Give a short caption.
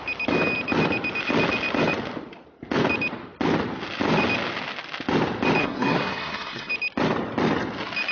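Fireworks going off in rapid clusters of bangs and crackling.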